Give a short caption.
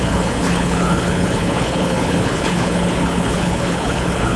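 Steady low machine hum and shop background noise, with a few short sharp clicks and taps.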